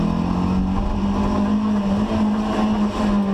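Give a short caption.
Rally car engine heard from inside the cabin.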